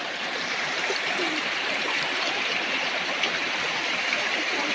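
Shallow stream rushing steadily, an even hiss of flowing water.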